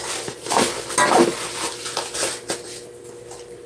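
Rustling and handling of a small fabric tote bag as its lining is tucked in and held with sewing clips, the loudest rustle about a second in.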